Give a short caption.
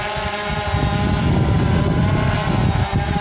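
Quadcopter camera drone hovering, its propellers whining in several close pitches that waver slightly.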